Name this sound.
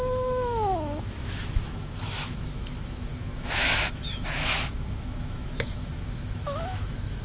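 cat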